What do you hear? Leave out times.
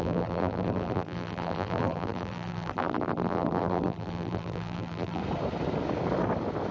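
Wind rushing over a phone's microphone on a moving motorcycle, with the bike's engine running underneath; the rush swells and eases in gusts.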